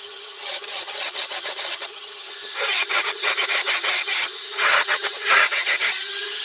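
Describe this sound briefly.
Dremel rotary tool running at high speed with a steady whine, grinding against the pressed-steel body and brackets of a toy fire truck, the grinding noise rising and falling as the bit bites.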